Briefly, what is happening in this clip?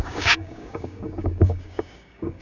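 Handling noise close to a phone microphone.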